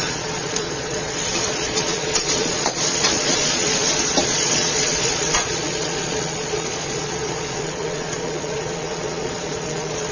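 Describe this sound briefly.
Onion-tomato masala sizzling in hot oil in a metal pan while a metal slotted spatula stirs and scrapes through it, with scattered clicks of the spatula on the pan.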